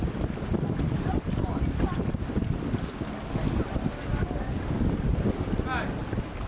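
Wind buffeting the microphone, a constant uneven low rumble, with brief snatches of voices from people close by.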